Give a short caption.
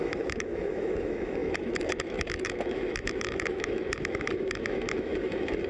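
Wind and road noise from a road bicycle riding at race speed, a steady rush with wind on the microphone.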